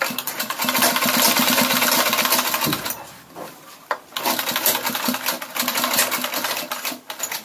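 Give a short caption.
Domestic sewing machine stitching in four short runs of rapid, even needle strokes, with pauses between them: short seams tacking the strap ends into the bag's corners.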